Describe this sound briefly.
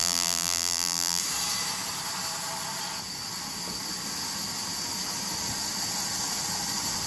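Large vertical band saw running and cutting lengthwise through a raw log.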